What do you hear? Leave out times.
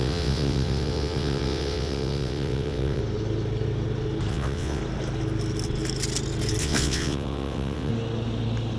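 A few knocks and rattles on the boat.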